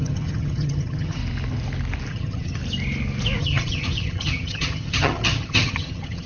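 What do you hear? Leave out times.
A litter of puppies lapping milk from a plate, with scattered wet licking clicks. Short, high, falling peeping calls come in three quick runs.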